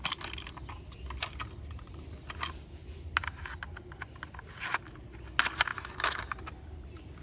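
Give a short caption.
Light plastic clicks and rattles, scattered and irregular, as plastic toy car wheels are handled and pushed onto their metal axle rods.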